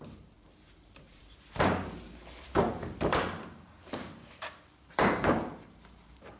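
A series of sharp clunks and knocks as a Festool Domino XL joiner is handled, adjusted and set down on a plywood workbench top, the loudest about two seconds in and again about five seconds in.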